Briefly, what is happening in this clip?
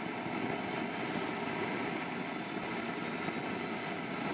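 Behotec J55 model jet turbine starting up.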